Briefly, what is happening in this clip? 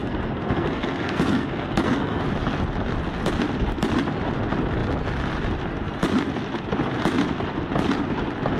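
Fireworks display: aerial shells and fountains of sparks going off in a dense, continuous barrage of bangs and crackling.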